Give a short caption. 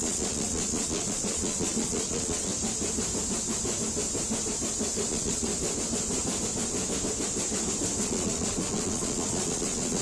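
Steam locomotive hauling its train, heard from a carriage window behind it.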